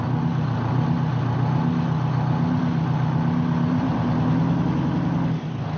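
Large engine of a Walter RDUL truck running steadily, firing on only seven cylinders because the fuel lines to one injector were left off. Its speed rises slightly about three and a half seconds in, with a brief dip near the end.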